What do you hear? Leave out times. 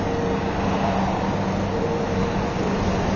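Demolition site noise: a steady drone of heavy demolition machinery, with a wavering engine note, blended with city road traffic. A few sharp knocks of falling debris sound through it.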